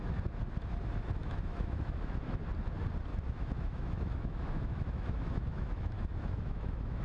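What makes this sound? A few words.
wind noise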